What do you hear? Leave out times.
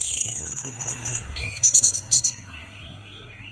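Orange-headed thrush singing.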